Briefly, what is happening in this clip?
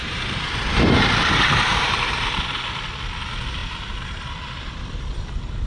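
Arrma Limitless 8S RC speed-run car passing at high speed.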